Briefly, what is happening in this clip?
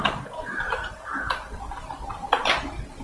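Computer keyboard being typed on: faint, irregular runs of key clicks.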